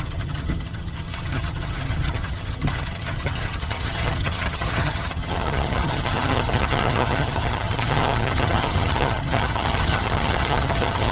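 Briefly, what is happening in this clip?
Heavy rain hitting a moving car's roof and windshield, heard from inside the car over a steady low rumble of engine and tyres on a wet road.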